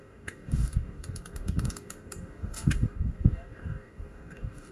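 Plastic straws and the straw model being handled while a railing is glued in place: irregular clicks, taps and soft knocks with a light creak.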